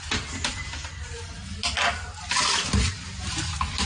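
Clicks, taps and scraping of a plastic laptop case being worked on with a screwdriver and handled, with a dull thump about three seconds in as the laptop is turned over and set down.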